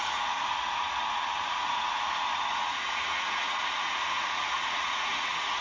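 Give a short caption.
Loudspeaker of an Eton portable radio putting out a steady, loud hiss of static during an Emergency Alert System test broadcast.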